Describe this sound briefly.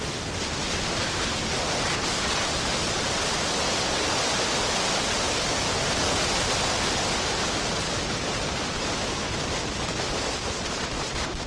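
Heavy wind noise buffeting the microphone of a camera on a moving ride: a loud, even roar.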